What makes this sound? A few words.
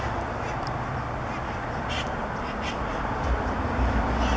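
traffic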